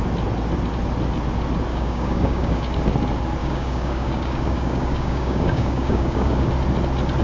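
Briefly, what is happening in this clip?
Scania N230UD double-decker bus heard from inside the lower deck on the move: a steady low engine drone.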